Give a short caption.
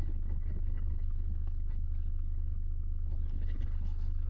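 Steady low electric-motor hum from the Cyclone key-cutting machine, with a few light metal clicks as a key is handled in the vise.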